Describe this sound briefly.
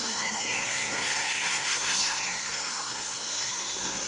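Insects and birds outdoors: a steady high-pitched insect shrill.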